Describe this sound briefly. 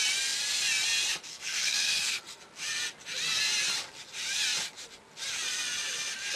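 Two Lego Mindstorms NXT drive motors whining through their gears in short bursts, starting and stopping over and over as the skid-steered 4x4 truck is driven.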